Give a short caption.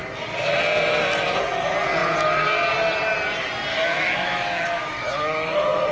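A large flock of sheep bleating continuously, many calls of different pitches overlapping one another.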